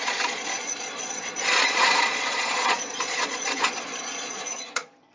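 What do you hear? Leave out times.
Bandsaw running and cutting into a steel door-closer arm, with a steady high whine.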